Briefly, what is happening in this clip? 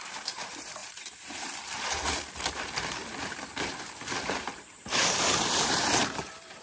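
Dry palm leaves rustling and crackling as bundles of them are handled, shaken and laid over a bamboo frame, in repeated loud bursts with quieter rustling between.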